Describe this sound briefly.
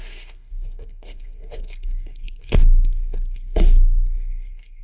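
Red hook-and-loop (Velcro) discs being peeled off a Velcro board by hand.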